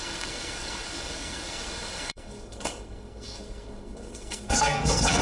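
Steady rain falling, an even hiss that cuts off suddenly about two seconds in. Then kitchen handling noises at the counter, with a louder burst of rustling and clatter near the end.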